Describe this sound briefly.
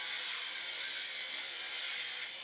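Handheld power tool cutting through heavy-duty galvanized steel mesh, a loud steady high-pitched hiss.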